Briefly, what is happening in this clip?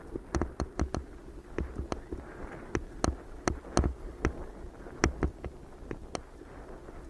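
Bicycle rolling over a rough, bumpy path: a low tyre rumble with frequent irregular clicks and knocks as the bike jolts over the surface.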